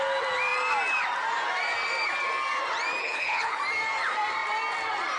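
A crowd of middle-school students cheering and screaming, with many high shrieks overlapping.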